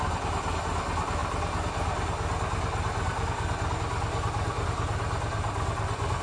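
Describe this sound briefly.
Yamaha Virago 250's air-cooled V-twin engine idling steadily.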